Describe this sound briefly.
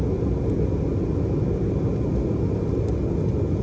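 Embraer E190's two General Electric CF34 turbofan engines at takeoff thrust, heard inside the cabin during the takeoff roll: a steady, loud, deep roar with a thin high whine over it.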